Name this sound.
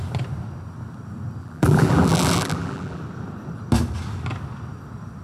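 firework cake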